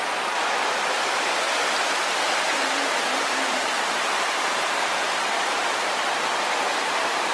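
Decorative indoor waterfall: water falling and splashing in a steady, even rush.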